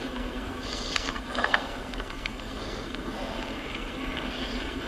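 Bicycle rolling along a dirt path: a steady rolling noise from the tyres, with scattered small clicks and rattles, mostly between about one and two seconds in.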